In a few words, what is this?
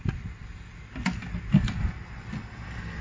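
knocks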